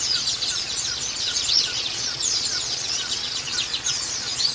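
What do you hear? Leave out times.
Several white-eyes (pleci, Zosterops) chirping and twittering without pause, their fast, high notes overlapping.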